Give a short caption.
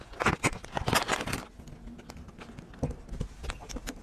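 Small clicks and rustles from handling a leather watch strap and steel watch case.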